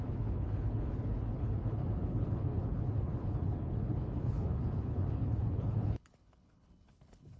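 Car cabin noise at highway speed: a steady low rumble with tyre and road hiss. It cuts off suddenly about five and a half seconds in, leaving only faint, quiet sounds.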